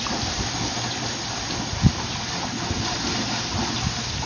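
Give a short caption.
Swimmer splashing down a pool, heard as a steady hiss.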